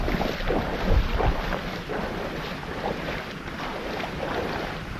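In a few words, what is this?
lapping water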